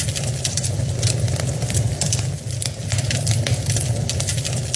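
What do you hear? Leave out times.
Wood fire in an open fireplace crackling, with many sharp pops and snaps over a steady low rumble of the flames.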